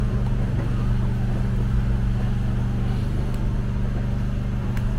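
A steady low machine hum, even in pitch and level throughout, with two faint clicks about three and a half and five seconds in.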